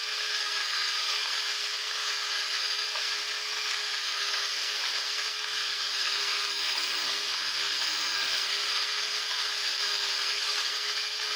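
Electric hand drill running steadily, spinning a diesel engine valve clamped in its chuck so that the valve is lapped against its seat in the cylinder head with lapping compound. It makes a steady whine that holds one pitch.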